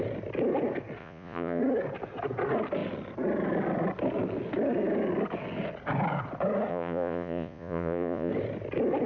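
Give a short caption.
Two grizzly bears fighting, growling continuously in rough, uneven bursts.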